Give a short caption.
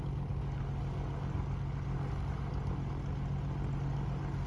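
Piston engine of a single-engine propeller airplane running at low taxi power close by: a steady drone with a strong low hum.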